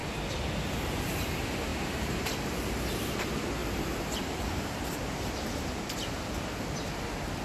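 Steady low rumble of outdoor city ambience, like distant traffic, with a few faint short high ticks scattered through it.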